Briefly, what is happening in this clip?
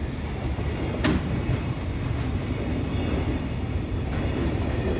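Container freight train running past at speed close by.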